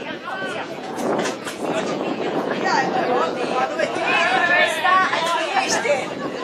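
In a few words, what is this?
crowd chatter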